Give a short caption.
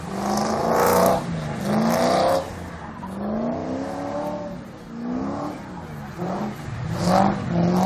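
Drift car's engine revving hard and dropping off again and again as it slides sideways around the cones, with bursts of tyre squeal.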